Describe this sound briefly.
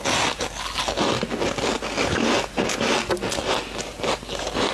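Close-up crunching and chewing of powder-coated frozen ice: a steady, irregular run of sharp crackles and crunches as the ice is bitten and broken between the teeth.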